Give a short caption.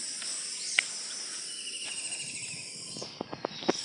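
Steady high-pitched insect chorus.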